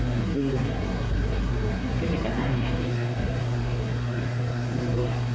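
Café room sound: a steady low hum with faint voices of other customers in the background.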